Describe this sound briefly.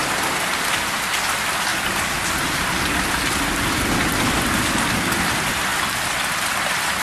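Steady rain: an even hiss with scattered sharper drop hits.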